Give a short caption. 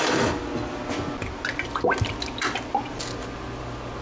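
Cooking oil poured briefly into a nonstick frying pan on an electric stove, among light clicks and knocks of bottles and cookware.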